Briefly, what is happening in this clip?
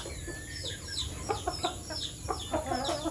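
A flock of domestic chickens clucking and calling while foraging, with many short high chirps throughout.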